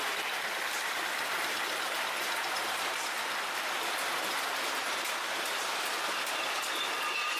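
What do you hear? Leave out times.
Belt-driven sawmill running: the large circular saw blade, powered by a long flat belt from a Case steam traction engine, and the clattering log carriage make a steady mechanical din.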